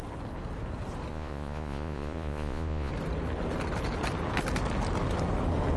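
City traffic rumble, a deep steady noise that grows gradually louder as a vehicle draws near, with a few light clicks in the middle.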